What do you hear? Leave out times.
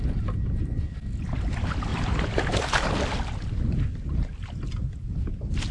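Wind buffeting the microphone as a steady low rumble.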